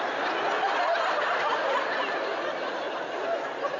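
Audience laughing and chuckling, many voices at once, loudest about a second in and then easing off.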